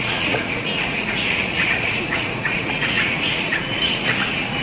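Birds chirping and calling in a steady outdoor chorus, with many short chirps.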